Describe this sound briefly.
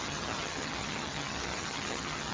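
Rushing river water, a steady even rush with no breaks.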